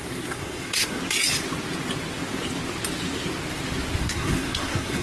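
Dishes clinking as someone eats from a plate: two sharp clinks about a third of a second apart, a little over half a second in, then a few faint ticks.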